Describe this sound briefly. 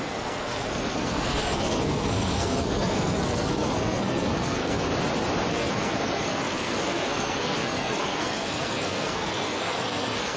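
Ocean waves: a steady rush of surf that swells and recedes slowly.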